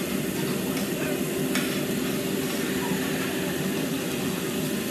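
Vegetables and noodles sizzling on a hot teppanyaki griddle over a steady low hum, with one sharp click about two seconds in.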